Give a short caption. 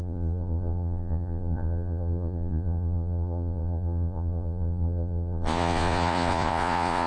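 Small, shallow mountain creek running and trickling over gravel: a steady water sound.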